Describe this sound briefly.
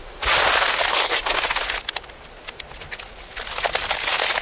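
Aluminium foil wrapped around a sub sandwich, crinkling and crackling as it is handled, played in reverse.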